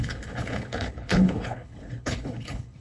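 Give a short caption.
Cardboard collection box and its clear plastic tray being handled.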